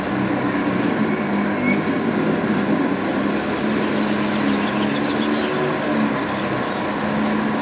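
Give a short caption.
Steady low hum of engine or traffic noise, with short high calls of Bohemian waxwings repeated throughout.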